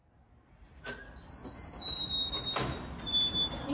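A door opening: a click, then a thin, high squeak held for about a second and a half, then a sharp clack, with a brief second squeak after it.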